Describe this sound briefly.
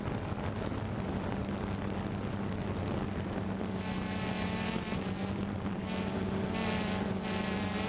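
Quadcopter drone's motors and propellers buzzing steadily, recorded close up by the camera the drone carries.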